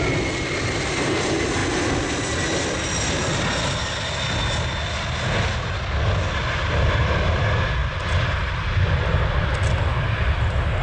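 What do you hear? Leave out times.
Four Pratt & Whitney PW4056 turbofans of a Boeing 747-400 at takeoff power during the takeoff roll and liftoff.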